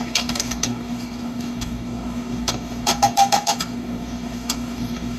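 Small hard clicks and clinks of paintbrushes being handled against painting gear on a table, with a quick run of ringing clinks about halfway through. A steady low hum runs underneath.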